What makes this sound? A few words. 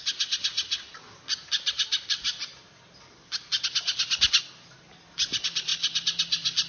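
spiderhunter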